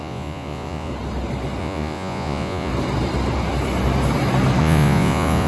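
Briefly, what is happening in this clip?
Passenger train rolling past on the tracks.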